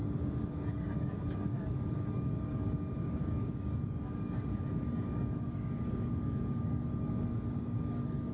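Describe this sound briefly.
Jet airliner cabin noise heard over the wing.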